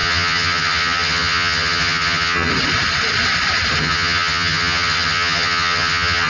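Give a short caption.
Steady hiss of compressed air flowing through a dew point meter's sample line and venting, unchanging throughout.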